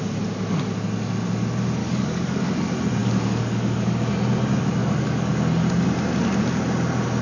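Steady running noise inside a moving car's cabin: a low engine hum under even tyre and road noise.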